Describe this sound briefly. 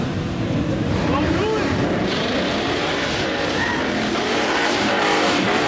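Ford Mustang doing a burnout with its rear tyres spinning: the engine revs up and down repeatedly over the noise of the tyres squealing against the pavement. Voices from the onlooking crowd are heard alongside.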